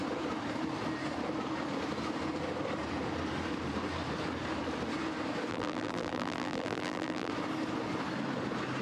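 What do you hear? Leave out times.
BNSF intermodal freight train's container and trailer cars rolling past close by: a loud, steady, unbroken noise of steel wheels on rail with a constant low hum.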